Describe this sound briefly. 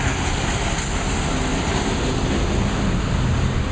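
Diesel engine of a garbage truck running steadily as it pulls away down the street.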